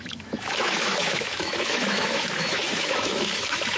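Water pouring from a plastic tub into a pond and splashing on the surface as the tub of young grass carp is tipped out. The pour swells a little under a second in and then runs steadily.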